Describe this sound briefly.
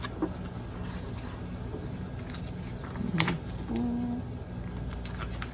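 Soft paper rustling and light clicks as a glossy player's guide booklet is opened and its pages handled.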